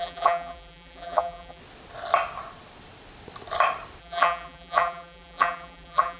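Chef's knife dicing celery sticks on a wooden cutting board, each cut a crisp knock of the blade through the stalks onto the board. About ten cuts: a few slow ones, then about two a second from a little past the middle.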